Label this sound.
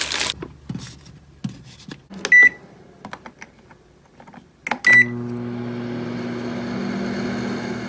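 microwave oven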